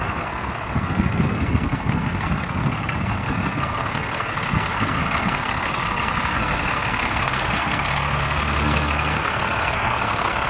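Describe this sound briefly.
Diesel engine of a medium-duty International 4300 box truck idling steadily under a wash of hissing noise.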